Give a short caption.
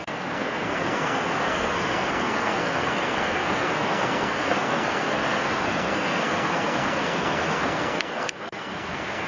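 Steady rush of flowing water from a stream or waterfall.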